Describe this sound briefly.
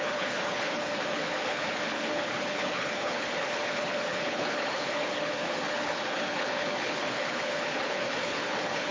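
Funicular drive machinery running.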